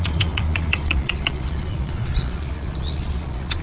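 Small animal chirping: a rapid run of short, sharp chirps, about six a second, lasting over a second, then a second run starting near the end.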